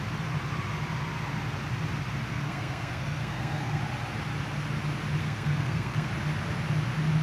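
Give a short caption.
Room noise in a large church: a steady low hum and hiss, with a few faint, short tones in the background.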